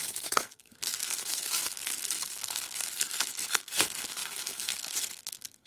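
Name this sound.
plastic bag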